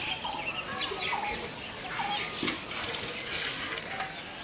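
Small birds chirping over and over in short, rising and falling calls, with a few light clicks mixed in.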